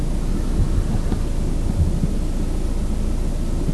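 Low, steady hum of a VW Lupo GTi's 1.6-litre four-cylinder engine idling, heard from inside the cabin, with a few faint soft knocks.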